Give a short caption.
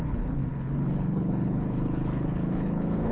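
Exhaust note of a 2011 Mustang GT's 5.0 Coyote V8, heard from inside the cabin through GT500 over-axle pipes with the resonators deleted.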